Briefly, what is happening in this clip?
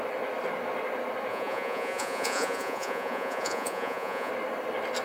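Pliers clicking and scraping against a brass pipe connector as it is worked loose: a few small clicks spread out.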